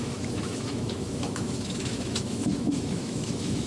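Steady low rumble of room noise picked up by the meeting-table microphones, with scattered small clicks and paper rustling from papers being handled at the table.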